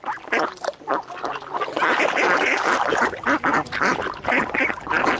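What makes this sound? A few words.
ducks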